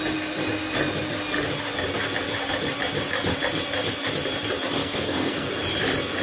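Electric hand mixer running steadily at speed, its beaters whirring through butter in a metal bowl as it is beaten to a smooth paste.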